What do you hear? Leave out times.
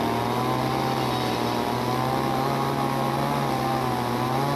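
Two-stroke chainsaw cutting into a sonokeling (Indonesian rosewood) hardwood log.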